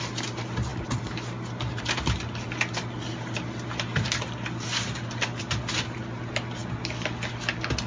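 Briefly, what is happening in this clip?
Puppies scrambling over newspaper: the paper rustles and crinkles with irregular little clicks of claws. A steady low hum runs underneath.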